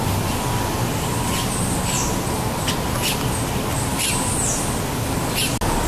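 Outdoor ambience: about half a dozen short, very high chirps, some dropping in pitch and the loudest about halfway through, over a steady low rumble and a faint steady hum.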